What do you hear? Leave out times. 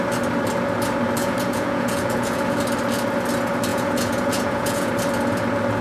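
A microwave oven running with a steady hum, with frequent sharp crackles and pops from a burning, sparking steel-wool pad and pencil inside it.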